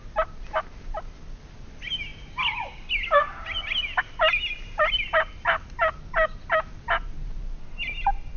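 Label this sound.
wild turkey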